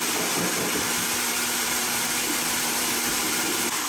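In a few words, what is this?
blower motor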